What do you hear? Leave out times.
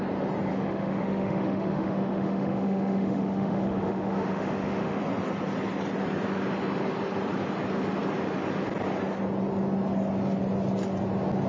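Utility bucket truck's engine running steadily to power the aerial boom, with a constant low hum.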